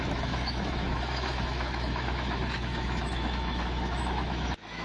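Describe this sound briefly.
Small Komatsu D21P bulldozer's diesel engine running steadily under work, with dense metallic clatter over a low hum.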